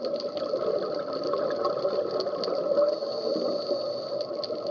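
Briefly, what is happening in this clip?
Underwater sound picked up by a camera in a waterproof housing: a steady, muffled rush of water with some gurgling.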